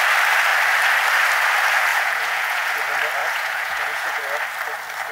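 Audience applauding, the clapping fading away gradually.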